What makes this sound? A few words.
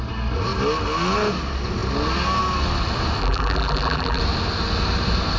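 snowmobile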